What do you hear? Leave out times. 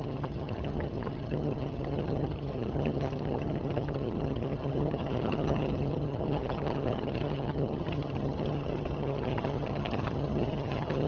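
Mountain bike rolling fast downhill on a dirt and gravel road: a continuous rumble of tyres on loose ground with the bike rattling.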